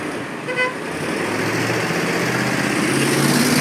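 UPS package delivery truck driving up and pulling in to the curb, its engine hum growing steadily louder as it comes close.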